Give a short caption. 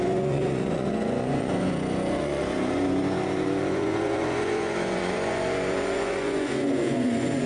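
Dodge Challenger R/T's 5.7 Hemi V8, breathing through a cold air intake and Flowmaster Super 44 mufflers, making a wide-open-throttle dyno pull.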